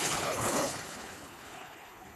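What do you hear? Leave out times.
Twin-engine jet airliner passing low overhead on landing approach.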